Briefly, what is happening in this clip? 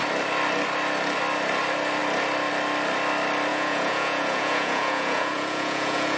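Single-cylinder four-stroke 168F-1 6.5 hp petrol engine of a gasoline pressure washer running steadily just after being pull-started.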